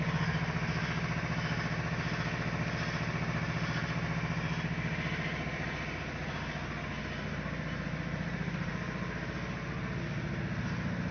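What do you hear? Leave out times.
Glue-spray laminating machine for non-woven cotton running.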